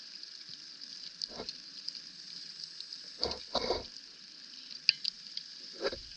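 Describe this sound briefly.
Water sounds around a diver.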